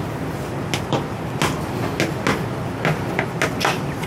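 Chalk tapping against a chalkboard as characters are written: about nine faint, sharp clicks at an uneven pace, starting about a second in.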